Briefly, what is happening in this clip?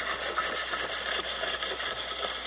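Camera tripod being handled and readjusted: irregular clicks, knocks and light rattles, with many short, high chirps in the background.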